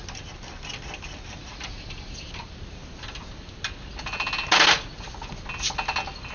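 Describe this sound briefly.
Homemade steel pipe clamp knocked and handled against a steel workbench.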